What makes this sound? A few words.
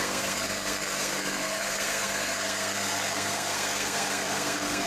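jigsaw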